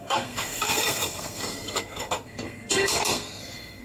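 Irregular clinking and rattling knocks inside a moving car's cabin, a handful of sharp clatters with a loud one near the end.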